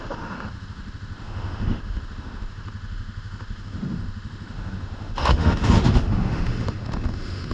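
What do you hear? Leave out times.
Off-road vehicle engine running steadily at idle, with a few brief louder bursts of noise now and then.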